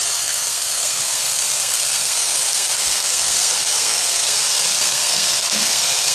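Chicken strips and julienned carrots sizzling in oil in a wok over a gas flame, a steady hiss.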